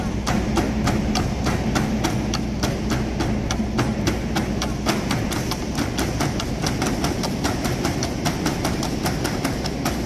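Tinikling bamboo poles being knocked on the stage floor and clapped together, making a steady, fast rhythm of sharp wooden clacks over a low hum.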